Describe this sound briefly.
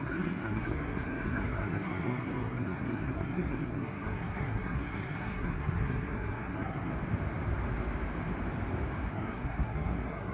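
Boeing 747 taking off, its four jet engines at takeoff power giving a steady, even roar throughout.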